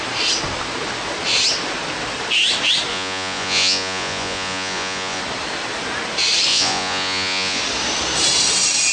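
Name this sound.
azure-winged magpie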